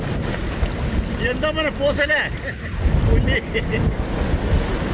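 Ocean surf washing and foaming over rocks around waders, with wind rumbling on the microphone.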